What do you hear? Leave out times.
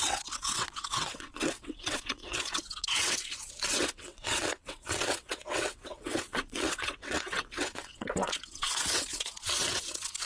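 Person biting and chewing a crispy breaded fried shrimp, with rapid crisp crunches and chewing noises.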